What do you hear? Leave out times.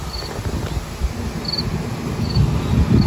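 A cricket chirping outdoors.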